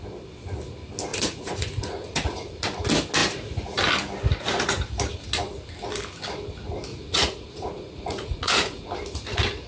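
Paper and craft supplies being handled: irregular rustles and short taps, the sharpest about two and a half seconds in and again near the end.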